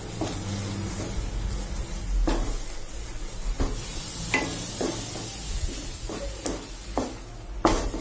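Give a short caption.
Wooden spatula stirring and scraping a thick, pasty mango burfi mixture around a nonstick kadai, with irregular light knocks of the spatula against the pan. The mixture is being stirred continuously so that it does not catch and burn.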